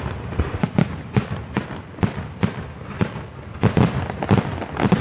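Aerial fireworks going off in quick succession: a rapid run of sharp bangs, about two to three a second, each trailing into a low rumble.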